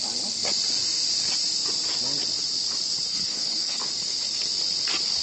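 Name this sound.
insects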